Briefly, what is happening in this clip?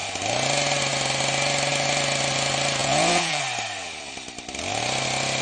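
Chainsaw engine revved in short blips, each rising and falling in pitch, with stretches of steady idle between.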